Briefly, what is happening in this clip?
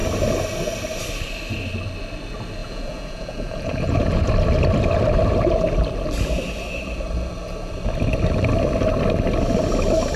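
Scuba diver's regulator breathing underwater, heard through a GoPro's waterproof housing.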